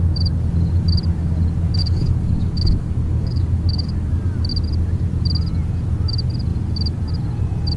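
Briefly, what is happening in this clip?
Shoreline evening ambience.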